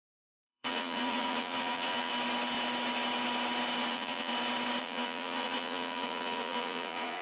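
Universal milling machine running a disc cutter on its horizontal arbor through a metal workpiece: a steady machining whine with cutting noise. It starts abruptly about a second in and eases slightly near the end.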